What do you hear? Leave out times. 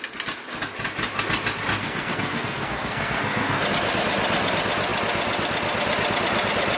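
John Deere Model B two-cylinder engine running.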